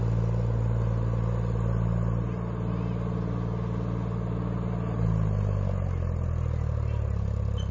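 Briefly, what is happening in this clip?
Eicher 5660 tractor's diesel engine running at high revs, working against a fully loaded sugarcane trailer.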